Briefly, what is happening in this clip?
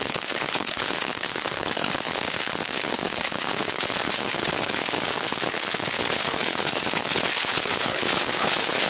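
Ground volcano fountain firework burning: a steady rush of sparks spraying out of the cone, thick with fast crackling, holding at an even level throughout.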